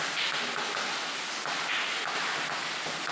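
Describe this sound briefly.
Chalk writing on a blackboard.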